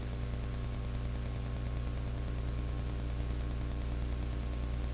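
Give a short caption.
Steady electrical hum, a low buzz with its overtones, under even hiss, with no game sound: the noise floor of an old videotape recording.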